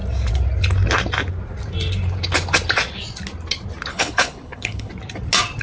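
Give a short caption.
Cooked snails being eaten by hand: irregular sharp clicks of the shells being picked up and handled, with short squeaky sucking slurps as the meat is sucked from the shells, over a low steady hum.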